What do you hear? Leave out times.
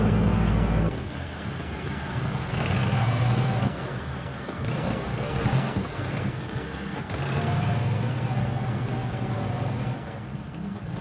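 Kubota tractor's diesel engine running steadily as it pulls a rotary tiller through flooded paddy mud.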